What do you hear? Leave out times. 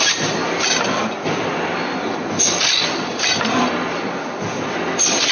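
CNC oil duct bonding machine for transformer insulation running: a steady mechanical rumble, with sharp clicks and clacks at irregular intervals.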